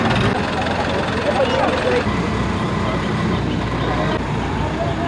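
Diesel engine of a mobile hydraulic crane running steadily, its low hum growing fuller about halfway through, with workers' voices in the background and a few knocks near the start.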